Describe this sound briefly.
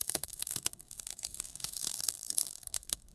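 Ice-coated tree branches and twigs crackling and ticking: a dense, uneven crackle of many small, sharp clicks that swells and eases.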